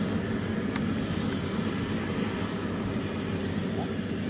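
Two World WD102PRO rice combine harvesters running together while harvesting, a steady engine and threshing drone that holds level throughout.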